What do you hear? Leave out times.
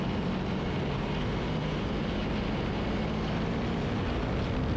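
Aprilia motorcycle engine running at a steady cruise, heard from the rider's seat under a loud, continuous rush of wind and wet-road noise.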